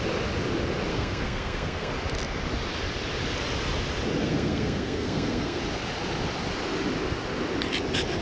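Surf breaking and washing over a rocky shore, mixed with wind buffeting the microphone: a steady, low-heavy rush. A few faint ticks come near the end.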